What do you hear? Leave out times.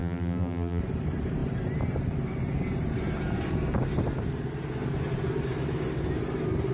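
Boat engine running steadily.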